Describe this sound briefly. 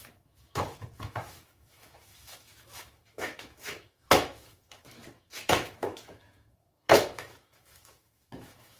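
Hatchet chopping thick bark off a poplar log: irregular strikes of the blade into the wood, some in quick runs of several blows.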